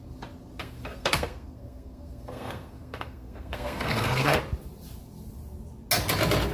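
Metal baking sheet scraping and clattering against a wire oven rack as it is slid into the oven, with a few sharp clanks and a louder rattle near the end.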